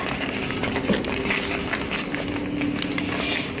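Thick soursop jam cooking down in a frying pan, with scattered soft pops and crackles as it bubbles and a metal spoon stirs it.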